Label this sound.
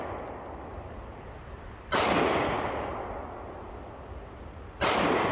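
pistol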